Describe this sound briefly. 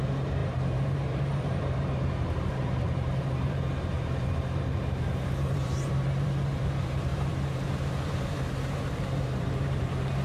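Liebherr R 984 crawler excavator's large diesel engine running steadily under load as the machine swings, digs and lifts a full bucket.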